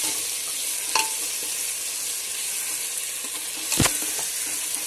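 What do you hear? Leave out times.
Chopped green chillies, ginger, garlic and onions sizzling steadily in hot oil in a pressure cooker over a high flame, stirred with a steel ladle.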